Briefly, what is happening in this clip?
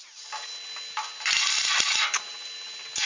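Angle grinder dressing down welds on a sheet-steel body panel.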